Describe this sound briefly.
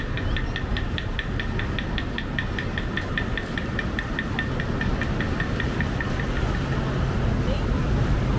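Street and promenade ambience during a walk beside a road: a steady low rumble of traffic and wind on the microphone, with passersby's voices.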